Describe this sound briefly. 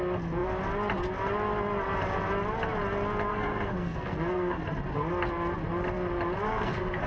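Rally car engine heard from inside the cockpit, running hard.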